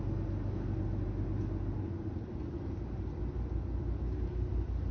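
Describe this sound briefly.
Cabin noise inside a moving articulated city bus: a steady engine and drivetrain hum with tyre and road rumble, swelling and easing a few times.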